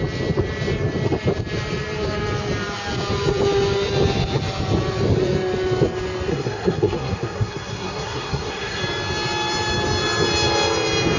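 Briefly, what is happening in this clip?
X Shuttle radio-controlled model plane flying overhead, its motor whining with the pitch sliding up and down as it passes and turns. Wind buffets the microphone underneath.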